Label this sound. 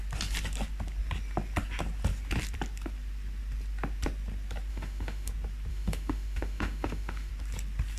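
chopsticks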